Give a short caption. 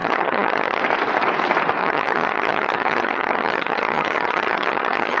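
Audience applause, a dense and steady clapping.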